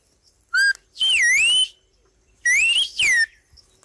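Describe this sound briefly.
A man whistling bird-call imitations through his cupped hands.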